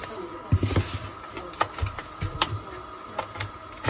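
Light handling clicks and knocks from an opened angle grinder and its parts being worked on: a sharp click right at the start, then scattered lighter clicks and knocks.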